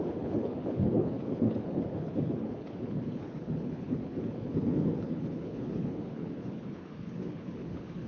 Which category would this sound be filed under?
Sound effects > Natural elements and explosions